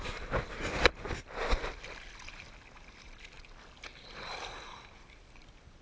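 Sea water splashing and sloshing around a camera held at the surface of choppy open sea, with loud splashes in the first two seconds, then quieter lapping.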